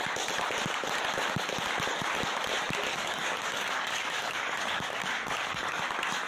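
Audience applauding: loud, dense clapping that breaks out at once.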